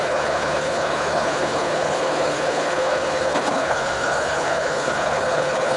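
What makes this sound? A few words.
skid steer engine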